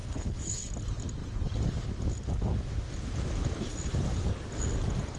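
Wind buffeting the microphone with a heavy low rumble, over sea waves breaking and washing against concrete breakwater tetrapods.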